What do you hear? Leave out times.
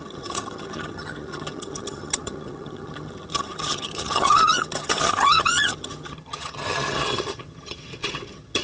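Christmas wrapping paper rustling and crinkling as it is cut and folded around a gift box, with scissors snipping.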